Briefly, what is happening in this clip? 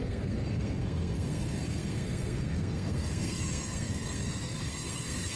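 Boxcars of a CSX freight train rolling past with a steady rumble of wheels on rail.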